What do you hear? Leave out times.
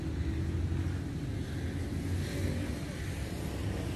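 Steady low rumble of city road traffic.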